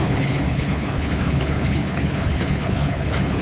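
Steady low rumble inside the cabin of a Boeing 777-200 with Pratt & Whitney engines as the airliner taxis, with a few faint ticks about three seconds in.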